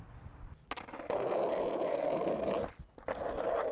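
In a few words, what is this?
skateboard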